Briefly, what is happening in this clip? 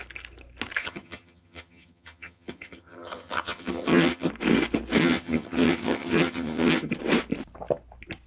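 Close-miked eating of chocolate sweets: bites.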